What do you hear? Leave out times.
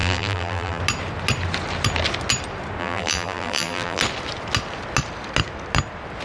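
Hammer driving a plastic tent stake into forest ground.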